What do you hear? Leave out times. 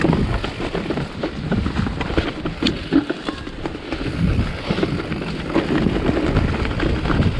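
Mountain bike descending rocky, leaf-strewn singletrack: tyres rolling over rocks and dry leaves and the bike rattling with many sharp clicks, mixed with wind noise on a chest-mounted GoPro's microphones.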